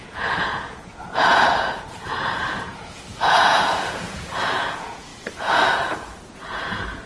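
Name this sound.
breathing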